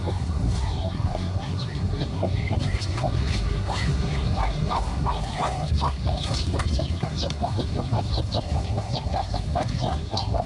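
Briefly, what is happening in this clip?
A brood of Muscovy ducklings peeping.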